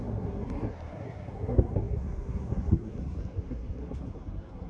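Steady low outdoor rumble, slowly fading, with two sharp knocks about one and a half and two and a half seconds in.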